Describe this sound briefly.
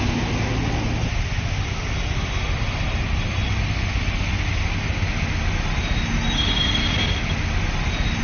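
Steady street traffic noise, with the hum of vehicle engines and tyres on the road.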